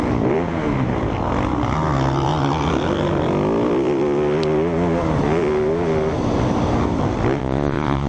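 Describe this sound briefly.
Motocross bike engines racing round a track, their pitch rising under throttle and dropping back over and over, with more than one engine heard at times.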